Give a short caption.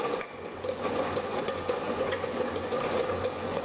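Automatic plastic-bottle unscrambler and its conveyor running: a steady motor hum with a constant tone, and frequent light, irregular clicks of plastic bottles knocking along the line.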